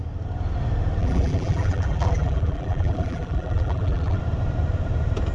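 Motorcycle engines idling close by, a steady low rumble, with a couple of faint clicks.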